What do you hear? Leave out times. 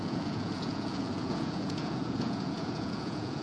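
Steady engine drone of a small boat underway, running evenly without change.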